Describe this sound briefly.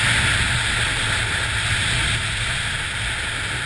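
Snowboard sliding and carving over packed snow at speed, with wind rushing over the camera microphone.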